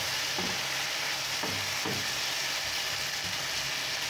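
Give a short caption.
Sliced eggplant, onion and red pepper sizzling in a frying pan, with a wooden spatula knocking and scraping against the pan as it is stirred.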